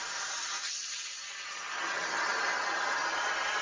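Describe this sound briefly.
Titanium 45 plasma cutter on a Crossfire CNC plasma table cutting through metal plate: the plasma arc and its air blast make a loud, steady hiss with a whining edge.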